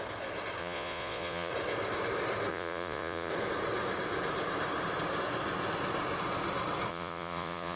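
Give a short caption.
Reading & Northern 425, a 4-6-2 Pacific steam locomotive, approaching with its passenger train. The sound fades in and grows steadily louder.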